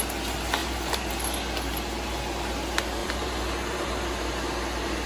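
Steady low rumble at an even level, with a few faint light clicks.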